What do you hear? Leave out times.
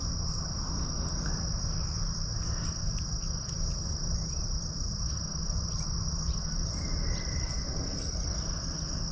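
Steady chorus of crickets: one continuous high-pitched trill that does not break, with a few faint clicks.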